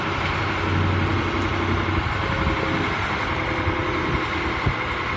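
Crane boat's engine running steadily at idle, with one sharp knock about four and a half seconds in.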